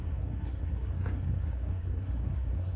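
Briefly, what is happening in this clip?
A John Deere wheel loader's engine running steadily.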